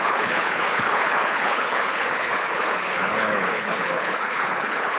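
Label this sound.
applause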